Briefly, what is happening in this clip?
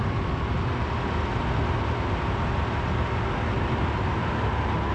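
Onboard sound of a rental racing kart's engine running hard at racing speed.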